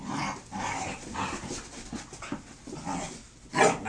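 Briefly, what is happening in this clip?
Two dogs play-fighting.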